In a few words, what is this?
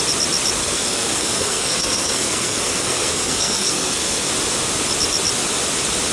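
insect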